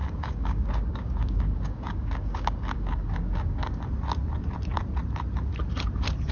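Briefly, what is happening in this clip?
A lop-eared rabbit munching fresh vegetables, its teeth giving a fast steady run of small crunching clicks.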